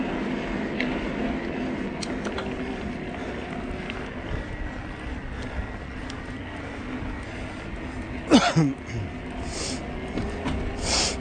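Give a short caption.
Riding noise of a Specialized Turbo Levo electric mountain bike: a steady hum from its mid-drive motor over the rumble of tyres rolling on a ribbed path.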